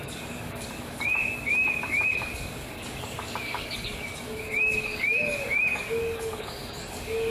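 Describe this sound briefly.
Wild birds calling outdoors.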